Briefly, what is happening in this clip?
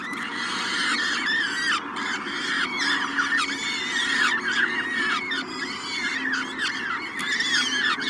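Peregrine falcon chicks giving food-begging calls as they are fed.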